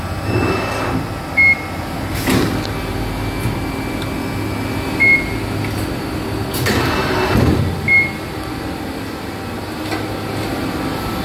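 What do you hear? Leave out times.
Amada RG-80 hydraulic press brake running under power.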